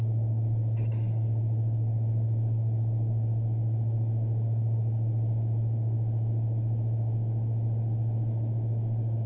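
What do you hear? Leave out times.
Exhaust drone heard inside the cab of a 2013 Ford F-150 with the 5.0 L V8 and a Flowmaster 40 Series muffler, cruising at about 65 mph: a loud, steady low drone with no change in pitch.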